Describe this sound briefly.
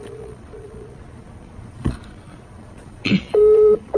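Telephone ringback tone heard through a phone's speaker while an outgoing call waits to be answered.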